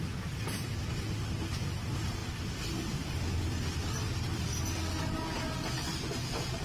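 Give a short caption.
Open railway wagon rolling along the track, heard from on board: a steady low rumble of wheels on rail.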